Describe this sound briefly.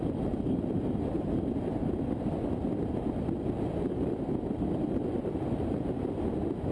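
Steady rush of wind and tyre-and-road noise from a car cruising on a highway, with wind buffeting the microphone; no distinct engine note stands out.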